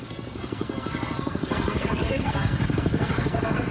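A motor vehicle's engine passing close by, its rapid pulsing growing louder toward the end, with street voices in the background.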